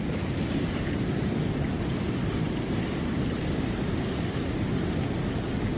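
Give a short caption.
Fast whitewater rushing through a spillway, a loud steady wash of churning water, with wind buffeting the microphone.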